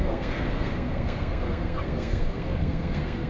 Rue du Bac, Paris, France - (381) Metro ride from Rue du Bac station
Metro ride from Rue du Bac to Concorde station.
recorded with Soundman OKM + Sony D100
sound posted by Katarzyna Trzeciak
France métropolitaine, France, 27 September 2018